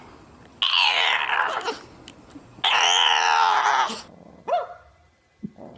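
Bulldog puppy vocalizing: two drawn-out whining howls of about a second each, falling in pitch, then a short whimper.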